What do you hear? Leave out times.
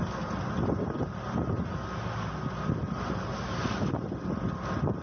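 TVS King Deluxe three-wheeler running along the road, heard from inside the cab, its engine mixed with steady road and wind noise.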